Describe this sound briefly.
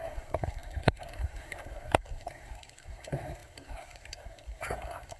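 Muffled water sloshing and gurgling heard through an underwater camera, with a steady low rumble and scattered sharp clicks.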